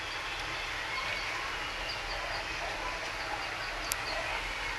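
Steady hiss and low rumble of the kitchen while a metal spoon stirs thick milk kheer in a pan over a lit gas burner. Faint short high chirps repeat every half second or so, and there is one sharp tick about four seconds in.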